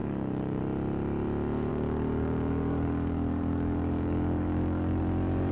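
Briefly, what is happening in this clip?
A 2016 Harley-Davidson Sportster 883 Iron's air-cooled V-twin, running through Cobra slip-on exhaust pipes. It idles with a lumpy, uneven beat.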